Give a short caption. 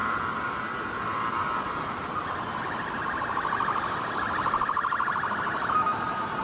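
Several emergency-vehicle sirens wailing at once, their pitches rising and falling and overlapping one another, over a steady broad haze of city noise.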